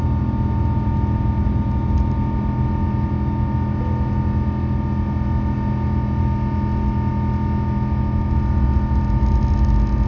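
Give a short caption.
Airbus A350-900's Rolls-Royce Trent XWB turbofans at full takeoff (TO/GA) thrust, heard from inside the cabin: a loud, steady drone with a whining fan tone on top.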